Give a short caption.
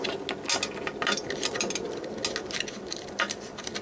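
Small plastic clicks and taps as a LiPo battery pack is handled and fitted into the battery bay of a FlySky FS-GT3B RC transmitter.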